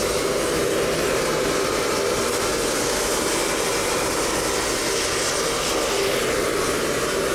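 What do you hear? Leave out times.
Gas welding torch flame hissing steadily as it plays on a cracked bell, heating it to temperature for brazing the cracks with silver solder.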